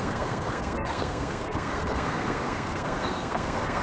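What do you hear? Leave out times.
Steady, fairly quiet rush of flowing river water, with a few short knocks.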